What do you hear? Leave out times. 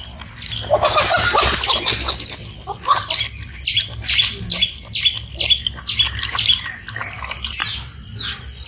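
A dog and puppies lapping liquid from a foam tray.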